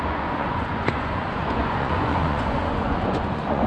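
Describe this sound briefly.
Steady road traffic noise, a continuous rush of cars on the highway.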